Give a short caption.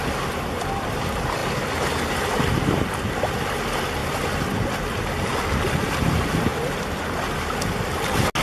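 Wind buffeting the microphone over choppy sea water washing against concrete breakwater blocks: a steady rushing noise with irregular low gusts.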